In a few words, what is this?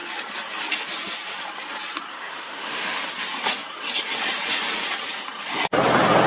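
vehicle engine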